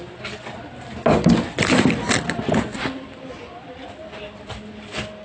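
Handling noise from the recording phone: two loud sharp knocks with scraping about one and one and a half seconds in, then lighter clicks and rustles that die away over the next second. A faint steady hum runs underneath.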